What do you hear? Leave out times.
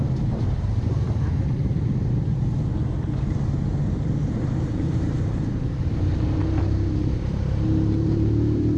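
Benelli Motobi 200 Evo's single-cylinder engine running under way, heard from the rider's seat with wind rushing over the microphone.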